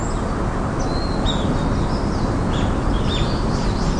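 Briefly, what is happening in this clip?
Small songbirds chirping, with short high calls, quick falling notes and a couple of brief trills, over a steady background hiss.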